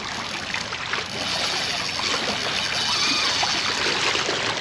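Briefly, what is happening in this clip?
Steady wash of waves and moving water, with a few faint clicks.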